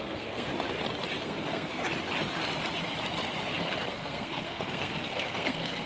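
Steady wash of flowing open water, with faint, scattered short sounds from a crowd of mallards on it.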